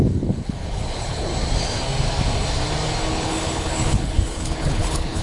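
Electric motor and propeller of a ParkZone Albatros radio-controlled biplane running in flight, its steady hum clearest from about halfway through, with wind gusting on the microphone.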